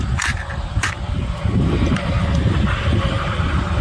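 AR-15 magazine being inserted and seated in the magazine well: two short, sharp clacks about half a second apart, near the start.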